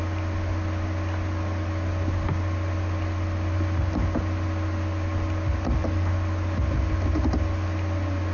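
Steady low electrical hum, with a handful of scattered computer mouse and keyboard clicks, a pair of them close together about three and a half seconds in.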